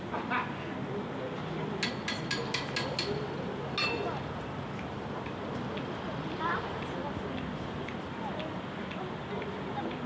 Volos, Greece - Metamorphosis Square in the afternoon
Recordings of sounds on the ground floor from a 5th floor balcony. We can hear sounds from the street, a family in a park and noises from a small construction site across from them.
13 January 2016